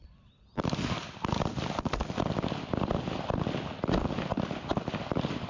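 Rifle fire from several M4-type carbines on a firing line: after about a second of quiet, a loud, rapid run of overlapping shots begins and keeps going.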